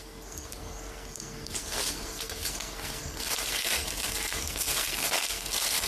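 Dry leaf litter and vegetation crackling and rustling as wild chimpanzees move about, getting louder from about one and a half seconds in, over a faint steady hum.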